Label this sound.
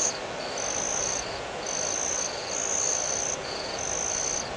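insect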